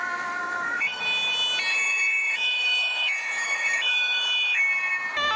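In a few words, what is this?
police siren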